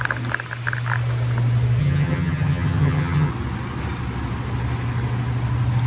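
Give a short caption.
Outdoor air-conditioner condenser running with a steady low hum, with rain falling on and around the units.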